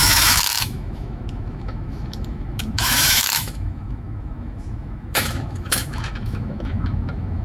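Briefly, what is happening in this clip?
A small cordless electric screwdriver running in two short spurts, driving screws into a plastic RC-car suspension arm.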